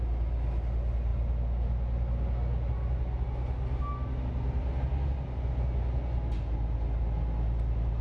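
Mercedes-Benz O345G articulated bus's diesel engine and drivetrain heard from inside the passenger cabin while driving: a steady low rumble, with a brief high squeak about three and a half seconds in.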